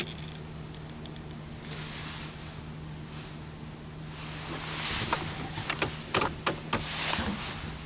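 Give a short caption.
Truck engine idling, heard from inside the cab as a steady low hum. A few short knocks and clicks come through.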